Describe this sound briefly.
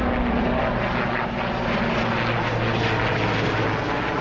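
Sikorsky Sea King-type helicopter flying low overhead, its rotors and turbines making a steady, loud drone.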